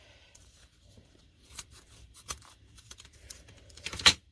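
Adhesive foam tape being pulled and torn off for a mounting piece: faint scattered rustles and small ticks, with one louder, sharper crackle about four seconds in.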